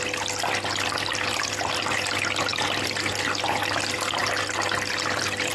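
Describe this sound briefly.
Aquarium water trickling and bubbling steadily, a faint even stream of small splashes, with a thin steady hum underneath.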